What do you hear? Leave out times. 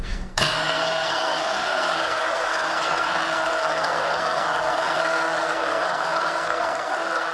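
Handheld stick blender running steadily as it blends raw eggs in a bowl.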